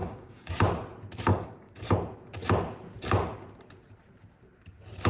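Kitchen knife slicing an onion on a wooden cutting board: six evenly spaced chops about two-thirds of a second apart, a pause, then one more chop about four and a half seconds in.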